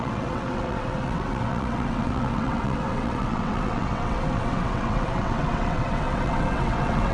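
Trenitalia E.402B electric locomotive hauling a passenger train slowly into the platform, a steady running noise with a faint on-and-off hum, growing slightly louder as it approaches.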